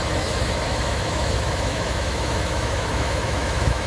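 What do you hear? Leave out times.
Locomotives standing at a station with an engine idling: a steady low rumble with a constant hiss over it.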